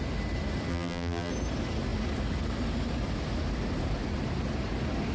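City street traffic noise: a steady, continuous low rumble of passing road vehicles.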